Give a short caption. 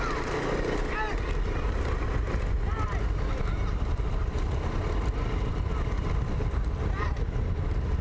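Loud, steady rumble of a moving vehicle with wind on the microphone.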